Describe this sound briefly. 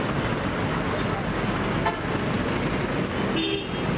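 Busy city street traffic: motorcycles, cars and buses running past, with short horn toots sounding now and then.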